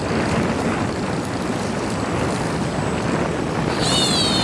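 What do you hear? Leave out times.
Steady rumble of a fishing boat's engine mixed with wind on the microphone and the sea.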